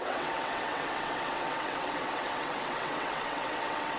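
Richpeace four-head automatic template sewing machine running at speed: a dense, steady mechanical whir with a steady high hum, cutting in abruptly.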